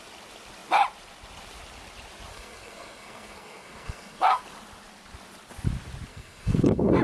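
A dog barking twice, single short barks about three and a half seconds apart, over the steady faint trickle of a small stream. Near the end, a louder low rumble covers it for about a second and a half.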